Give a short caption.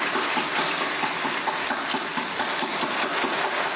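A large audience applauding: a dense, steady clatter of many hands clapping.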